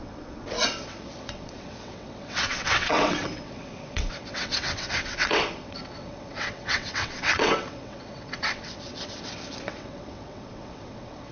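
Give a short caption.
Kitchen knife slicing the peel and segments off a grapefruit.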